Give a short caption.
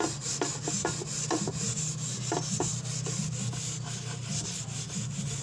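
A scrubber rubbing back and forth over the inside of a metal frying pan coated in cleaning foam: a steady scratchy rubbing with runs of quick, sharp strokes. The grime is scrubbing off after the pan soaked in the cleaner.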